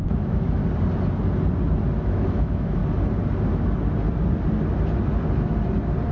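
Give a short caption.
Engine and road noise inside the cab of a Honda N-VAN six-speed manual, with its 660 cc three-cylinder engine running steadily as the van is driven.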